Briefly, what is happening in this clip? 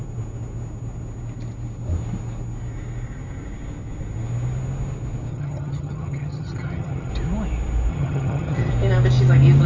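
Car engine idling inside the cabin while stopped at a light, a steady low hum.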